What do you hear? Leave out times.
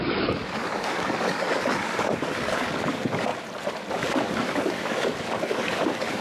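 Lake water splashing and lapping close to the microphone, with wind buffeting it.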